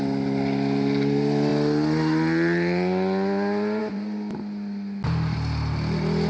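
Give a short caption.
Sport motorcycle engines passing one after another through a hairpin bend, each engine's pitch rising as it accelerates out of the curve, with abrupt cuts between passes.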